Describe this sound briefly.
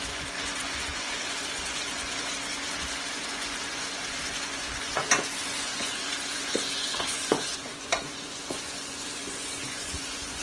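Onions, tomatoes and green capsicum sizzling in oil in a stainless-steel kadai, a steady hiss with a low hum underneath.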